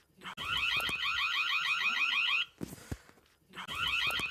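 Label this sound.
doorbell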